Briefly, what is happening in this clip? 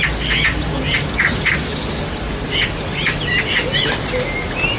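Eurasian magpies giving their harsh, rattling chatter in several rapid runs.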